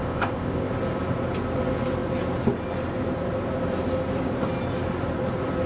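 Steady, loud mechanical drone with a faint held hum, and a few sharp metallic clinks from hands working on the exhaust pipework under the car.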